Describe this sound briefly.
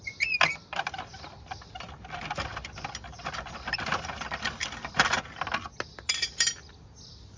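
Metal clicks, clinks and rattles of a lug wrench working a car wheel's lug nuts loose, with a hubcap being pulled off the wheel.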